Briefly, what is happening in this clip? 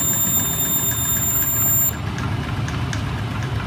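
Homemade magnet-linkage machine driven by a 24 V DC electric motor, running with a low hum and a steady high-pitched whine.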